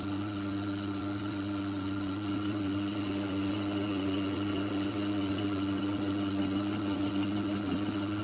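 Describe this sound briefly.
Myford lathe running, its electric motor and drive giving a steady hum while the tool takes a cut along a bolt held in the chuck.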